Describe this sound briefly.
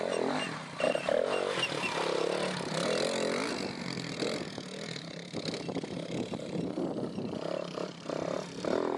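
AJP PR4 enduro motorcycle's single-cylinder four-stroke engine revving in bursts as it is ridden up a rocky trail.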